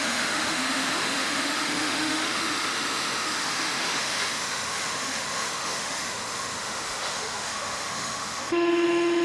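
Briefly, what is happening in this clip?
A 1973 MP 73 rubber-tyred Paris Metro train arriving at a station platform, its motor whine falling in pitch as it slows to a stop, with clicks as it comes to rest.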